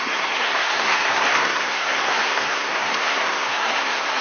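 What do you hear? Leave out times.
Steady rushing, splashing water noise.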